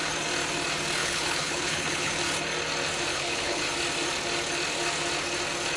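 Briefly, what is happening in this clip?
Central Machinery mini lathe running with cloth buffing wheels: a steady motor hum with the rushing hiss of Micarta knife scales pressed against the spinning, compound-loaded wheel.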